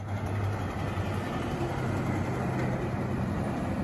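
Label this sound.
truck horn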